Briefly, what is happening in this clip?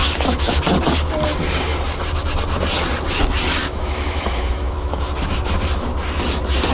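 A rag wiping the truck's window frame with alcohol, rubbing and scratching in short strokes: degreasing the surface before gluing on the screen mounts. A steady low hum runs underneath.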